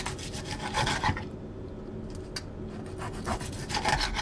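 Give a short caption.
Chef's knife sawing through crispy-skinned fried pork belly on a wooden cutting board.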